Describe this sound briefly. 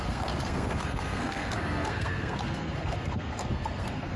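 Two mounted police horses walking on an asphalt road, their shod hooves clip-clopping in a steady, irregular patter. City traffic runs underneath.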